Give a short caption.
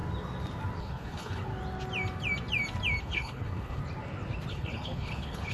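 Birds calling and chirping.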